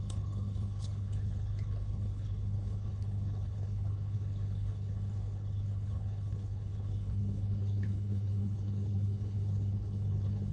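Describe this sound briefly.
A steady low hum throughout.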